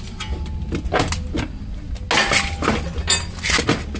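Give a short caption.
Tools and metal hardware clinking and knocking.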